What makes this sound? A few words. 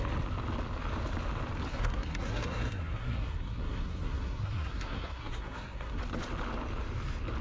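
mountain bike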